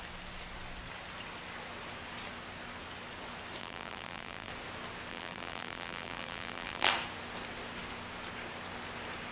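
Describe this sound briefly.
Steady rain falling, under a low steady hum, with a few soft clicks and knocks.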